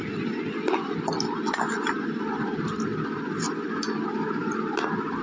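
Slate pencil being crunched and chewed: scattered sharp crunching clicks, a second or so apart, over a steady low background hum.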